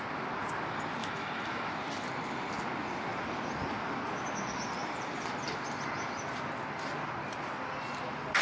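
Steady outdoor street noise picked up by a handheld phone while walking on a brick sidewalk. A sudden loud bump comes near the end.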